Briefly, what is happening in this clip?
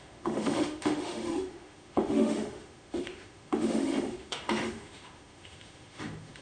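Wooden spatula scraping and stirring a thick prawn pickle around an earthenware pot.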